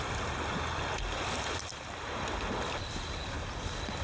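Steady outdoor rushing noise with two sharp clicks, about a second and just under two seconds in; the noise drops a little in level shortly after.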